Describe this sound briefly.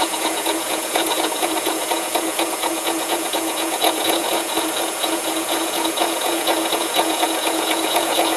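CNC milling machine spindle running steadily with an end mill cutting laminated chipboard, a constant tone under a hiss.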